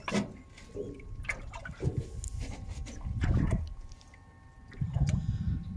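Wind buffeting the microphone in irregular low gusts, with water lapping against a small boat's hull and a few light clicks.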